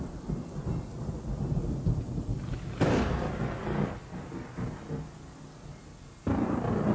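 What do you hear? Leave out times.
Thunder rumbling and rolling.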